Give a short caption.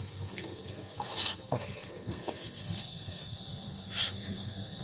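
Steady high-pitched buzz of a cicada chorus.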